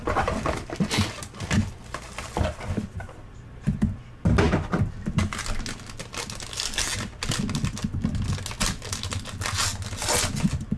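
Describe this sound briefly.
A foil-wrapped baseball card pack being crinkled and torn open, with cardboard rustling and scattered clicks and knocks as the box and cards are handled.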